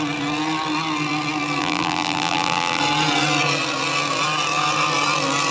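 Engine of a radio-controlled racing powerboat running at speed across the water: a steady buzzing note whose pitch dips a little near the middle.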